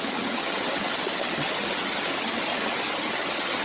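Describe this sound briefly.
Steady rain falling in a forest, with a few louder drops striking close by as sharp ticks.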